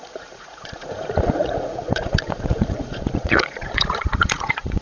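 Water gurgling and splashing against a waterproof camera as it comes up from underwater into choppy sea. A faint underwater hiss for the first second or so gives way to louder churning water with many sharp splashes.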